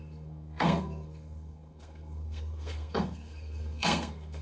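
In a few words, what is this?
metal tool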